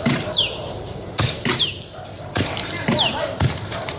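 A long-handled hoe chopping into the earth and roots at the base of a tree stump. It makes sharp strikes about once a second, three of them loud and the rest fainter.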